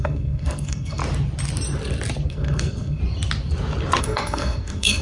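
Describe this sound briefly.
Small metallic clicks, scrapes and clinks of a screwdriver and copper wire as the copper windings are picked out of a light ballast's core.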